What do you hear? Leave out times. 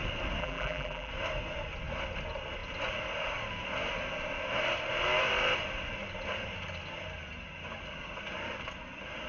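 Stadium Super Truck's V8 engine racing flat out as heard onboard.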